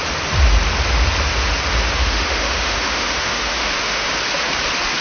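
Steady rushing hiss of water falling at a small waterfall, with a brief low thump about half a second in.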